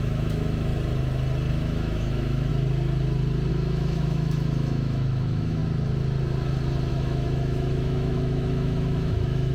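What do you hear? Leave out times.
Cub Cadet CC30H riding lawn mower's engine running steadily as it mows.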